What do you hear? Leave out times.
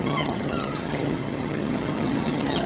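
Wind buffeting the microphone over open water.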